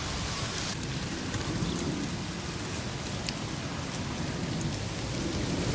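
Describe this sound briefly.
Wind buffeting the microphone outdoors: a steady low rumble under an even hiss, with a few faint ticks.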